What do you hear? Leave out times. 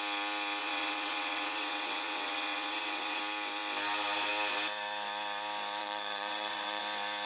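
Small gasoline engine of a portable capstan rope winch running steadily at a constant pitch, with the winch rigged and the rope wrapped on its drum.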